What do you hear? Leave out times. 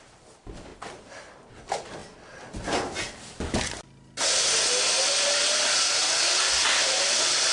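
The giant walking robot's electric drive motor running under load with its leg mechanism working: a loud, steady, hissing whir with a faint recurring squeal.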